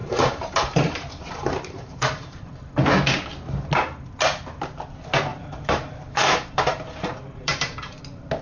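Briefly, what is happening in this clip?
Hands unpacking a hockey card box: cardboard sliding and rustling, and a metal card tin set down on a glass counter and opened. It comes as a long run of irregular clicks, taps and scrapes.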